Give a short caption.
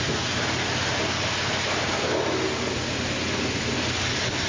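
Pressure-wash wand spraying water onto a truck, a steady rushing hiss heard from inside the cab over a low steady hum.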